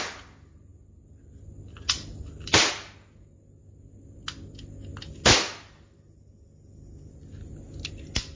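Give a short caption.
Toy cap-gun revolver firing plastic ring caps.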